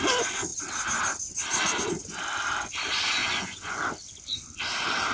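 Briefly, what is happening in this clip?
Latex balloons being blown up by mouth: a run of breathy puffs of air into the balloons, with short pauses for breath between them.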